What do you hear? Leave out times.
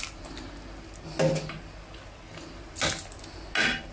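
Metal spoon knocking and scraping against a ceramic soup bowl: about nine short, sharp clinks at irregular intervals.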